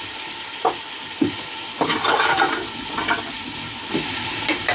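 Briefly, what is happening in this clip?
Food frying in hot oil in a steel pot over a wood fire.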